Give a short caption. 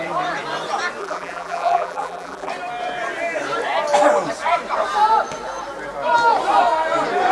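Spectators' voices: several people talking and calling out at once near the pitch.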